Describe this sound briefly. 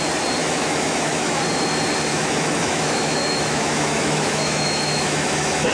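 Bottle filling and capping machinery of a granule packaging line running: a steady dense motor and air noise.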